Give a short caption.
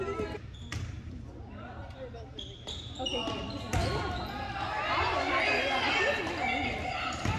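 A basketball thudding on a hardwood gym floor a few times, with many overlapping voices of players and spectators in a large gym.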